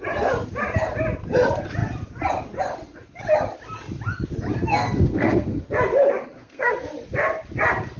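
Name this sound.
dog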